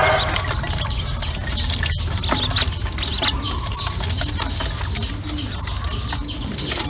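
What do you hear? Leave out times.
A brood of ducklings peeping rapidly and continuously as they feed, with small clicks of bills pecking in an aluminium basin.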